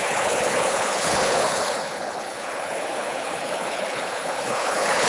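Small waves breaking and washing up a sandy beach: a steady rush of surf that swells about a second in and again near the end.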